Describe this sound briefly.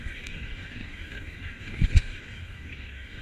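YT mountain bike descending a dirt forest trail: tyres rolling and the bike rattling over the rough ground, with several sharp knocks as it hits bumps.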